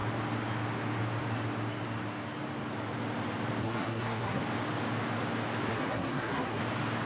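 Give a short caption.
Steady low hum with an even hiss over it, unchanging throughout, with no separate knocks or clicks.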